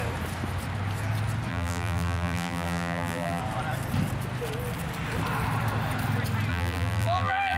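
Lacrosse game ambience: players' voices calling across the field, the loudest shout near the end, over a steady low hum, with faint scattered clicks and one sharp knock about four seconds in.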